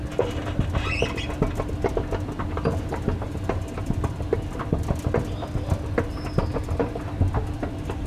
Perugia, Italia - Escalators outside rocca paolina
25 May 2014, ~18:00